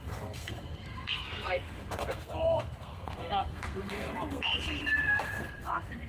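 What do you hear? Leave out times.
Spectators shouting and yelling.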